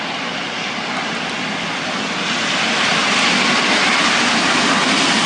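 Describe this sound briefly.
GWR steam locomotives 4965 Rood Ashton Hall and 5043 Earl of Mount Edgcumbe, a Hall and a Castle class 4-6-0, running light engine coupled together and passing below through a cutting.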